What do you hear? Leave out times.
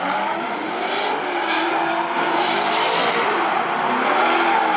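Drift cars sliding in tandem: the Nissan S13's 600 hp LS7 V8 revs hard up and down again and again while the tyres screech through a long, smoking slide.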